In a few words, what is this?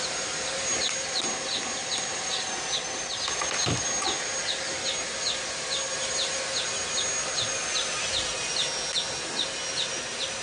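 chirping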